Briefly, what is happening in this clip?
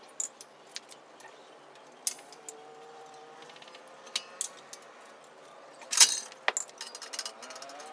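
Scattered metallic clinks and knocks from a steel bottle-jack handle and jack being handled on a homemade hydraulic press's steel frame.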